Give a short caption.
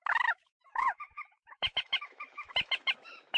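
Common moorhen calling: a rapid, irregular run of short, harsh clucking notes with brief pauses between the bursts.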